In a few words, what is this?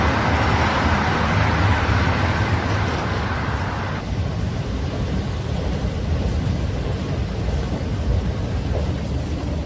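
road traffic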